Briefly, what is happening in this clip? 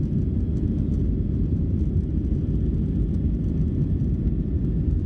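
Airliner cabin noise in flight: a steady low rumble of engines and airflow, with a faint high engine whine above it.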